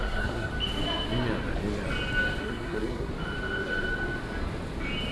Banqiao Station, New Taipei City - walking in the MRT station
walking in the MRT station
New Taipei City, Taiwan, 30 September 2015